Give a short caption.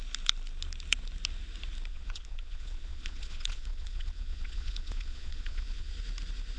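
A car driving through deep floodwater, heard from inside the cabin: a steady low rumble with dense crackling and spattering as the spray hits the bodywork and windscreen.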